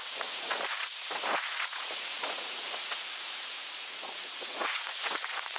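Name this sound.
tent fabric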